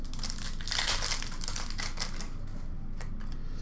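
A hockey card pack's foil wrapper being torn open and crinkled by hand, a dense rustle through the first two and a half seconds that then dies down to a few light ticks.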